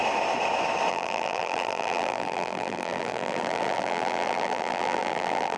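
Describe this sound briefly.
A passenger train rolling away.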